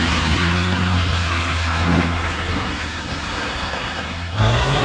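Off-road 4x4 engine running with a steady drone under a continuous rushing noise. Near the end the sound changes abruptly to a louder engine note that rises and falls.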